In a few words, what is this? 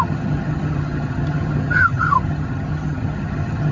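chirps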